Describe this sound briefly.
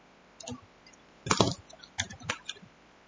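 Computer keyboard typing and mouse clicks: scattered sharp key and button clicks.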